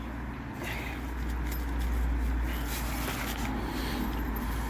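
A low, steady rumble, swelling a little after about a second, with light rustling of the tent's nylon fabric and mesh as it is handled.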